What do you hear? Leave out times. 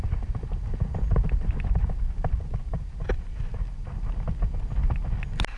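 Low rumbling handling noise with scattered knocks, from an action camera being moved along a jetty railing.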